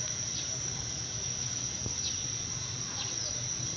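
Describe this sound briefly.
Insects trilling steadily in one continuous high-pitched tone, with a few faint clicks scattered through it.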